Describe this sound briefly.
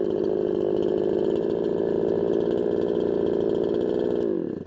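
Ported Farmertec Huztl 372XP-kit two-stroke chainsaw running unloaded, its pitch settling down from a rev into a steady high-speed run.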